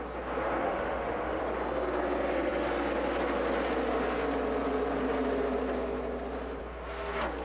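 A pack of NASCAR Cup stock cars' V8 engines at full throttle. The engine note swells and sags in pitch as the field goes by.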